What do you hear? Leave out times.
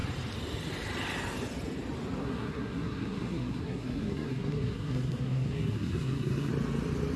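Steady low rumble of motor-vehicle engines and road traffic.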